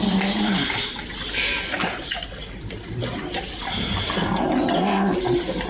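A group of dogs moving about on a hard tiled floor, with two short low-pitched dog vocal sounds, one near the start and one about four and a half seconds in, each lasting under a second.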